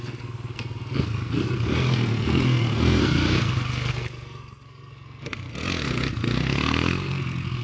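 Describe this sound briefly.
Kawasaki KLX140G's air-cooled single-cylinder four-stroke engine revving up and easing off repeatedly as the dirt bike is ridden across grass and pulled into a wheelie.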